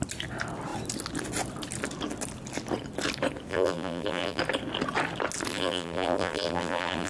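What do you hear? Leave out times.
Close-miked eating sounds.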